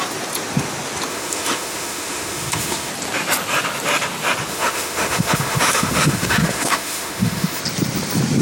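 American Staffordshire terrier panting close to the microphone, breathing fast in short rhythmic bursts. Sharp clicks run through it, the loudest about six and a half seconds in, as the dog noses and bumps against the phone.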